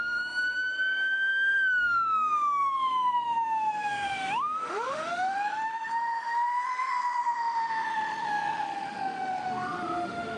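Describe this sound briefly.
A fire engine's diesel engine runs as the truck pulls out.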